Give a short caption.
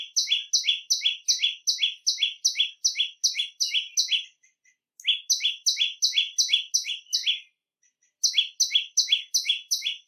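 Common tailorbird (prenjak lumut) giving its loud, shrill call.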